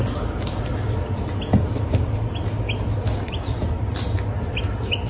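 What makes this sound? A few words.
chicks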